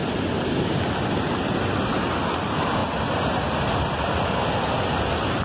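Waterfall rushing, a steady even noise of falling water that dips briefly near the end.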